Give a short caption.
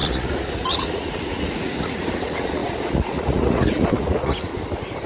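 Steady wash of ocean surf on a beach, with wind rumbling on the microphone.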